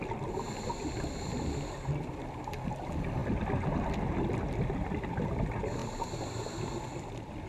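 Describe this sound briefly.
Scuba diver breathing through a regulator underwater.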